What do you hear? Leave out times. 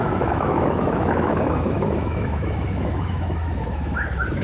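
Motorcycle engine running while riding in street traffic, with wind and road noise on the microphone. The engine note rises a couple of times as it accelerates.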